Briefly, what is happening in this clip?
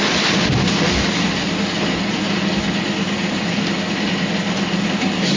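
Steady low hum of room background noise.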